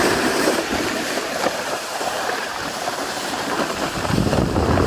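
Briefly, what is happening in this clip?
Wind buffeting the microphone and snow scraping and hissing under a rider sliding fast down a ski slope.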